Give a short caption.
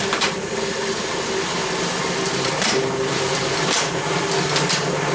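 Wahoo KICKR ROLLR smart trainer, a bike's rear tyre spinning on its roller: a steady whirring hum that grows louder as the rider shifts to harder gears and speeds up toward about 20 mph. Several sharp clicks of the gear shifts come through along the way.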